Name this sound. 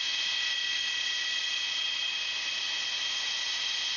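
jet engine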